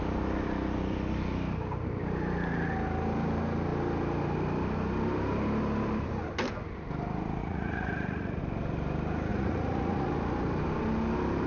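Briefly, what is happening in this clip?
A go-kart's 200cc Honda single-cylinder four-stroke engine running hard, revving up and down through the corners, with wavering tyre squeal over it. A few sharp knocks come along the way.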